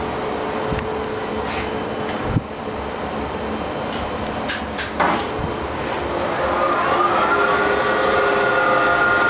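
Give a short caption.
A 2001 LG-Otis geared traction elevator machine makes a trip.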